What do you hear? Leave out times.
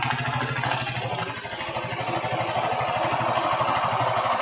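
Honda Vario 110 scooter's single-cylinder engine, running with the CVT cover off, settles from a falling rev into a steady idle with a fast, even ticking.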